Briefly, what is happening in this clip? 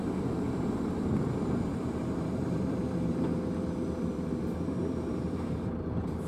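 Volvo FH 420 truck's six-cylinder diesel running steadily while tipping a load of sand with the trailer body raised.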